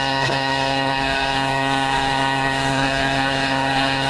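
Flexrotor drone's engine and propeller running at a steady speed as it hovers, an even hum of several steady tones that does not change, with a faint click about half a second in.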